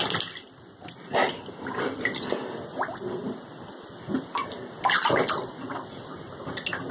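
An otter swimming in bathtub water, making irregular small splashes and sloshes, the largest about four and a half seconds in.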